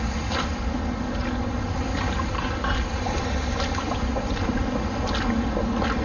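Footsteps through shallow water and wet mud, a handful of steps roughly a second apart, over a steady low rumble and hiss.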